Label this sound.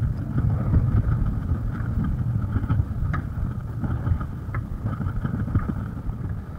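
wind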